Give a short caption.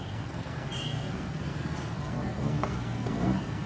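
Street traffic: a steady low rumble of engines, with a few short high-pitched beeps.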